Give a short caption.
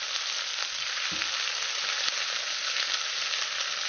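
Sliced green chili peppers, onion and celery sizzling in hot oil in a nonstick pot, stirred with a spatula.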